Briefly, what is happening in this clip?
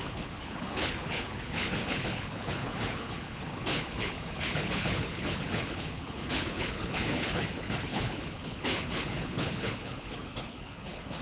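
New York City subway train running over the Williamsburg Bridge tracks.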